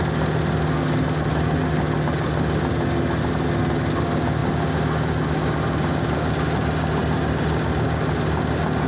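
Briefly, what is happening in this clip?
John Deere 650K LGP crawler dozer's diesel engine, heard from the operator's seat.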